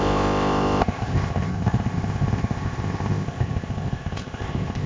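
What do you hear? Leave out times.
2022 Honda Grom's single-cylinder engine running under way, its pitch rising and falling with throttle and gear changes.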